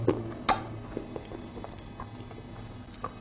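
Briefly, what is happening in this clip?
Close-miked wet mouth sounds.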